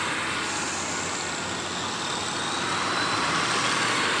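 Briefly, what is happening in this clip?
A steady stream of touring motorcycles and trikes riding past in a procession, their engines running together in a continuous rumble.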